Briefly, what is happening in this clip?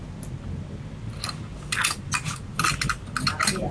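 Small metal spanner working the mounting nuts of a Cooler Master MasterAir G100M CPU cooler on a motherboard: light irregular clicks and taps of metal against metal and hardware.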